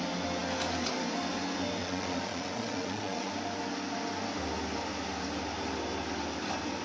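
Hydraulic excavator's diesel engine running steadily under working load as the arm digs into floating debris, its low hum shifting once about four and a half seconds in.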